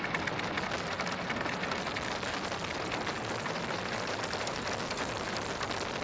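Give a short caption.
Bobsled running down an ice track at speed: a steady, loud rush and rumble from the steel runners on the ice and the air rushing past.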